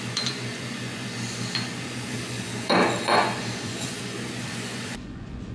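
Metal cooking utensils on a steel teppanyaki griddle: a few light taps, then two sharp, ringing metallic clinks about two and a half seconds in, over a steady low hum.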